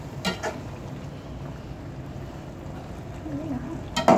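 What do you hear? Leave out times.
Metal spatula stirring chicken masala in a metal karahi. It scrapes and clinks against the pan a few times over a steady low frying sizzle.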